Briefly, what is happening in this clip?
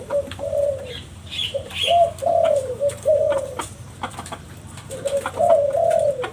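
Spotted doves cooing.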